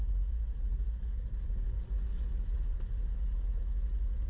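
Kawasaki Mule 4010 utility vehicle driving along a dirt trail, its engine running steadily with a heavy low rumble.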